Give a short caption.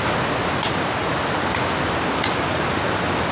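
Repeated sharp hammering knocks of wood striking wood, as a stake or stick is pounded. First a few single knocks.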